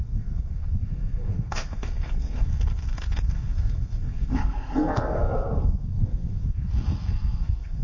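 Wind rumbling on the microphone throughout, a sharp crack about two seconds in as a sword strikes a plastic soda bottle, followed by a few lighter knocks. Then two growling yells from a man, one about five seconds in and one near the end.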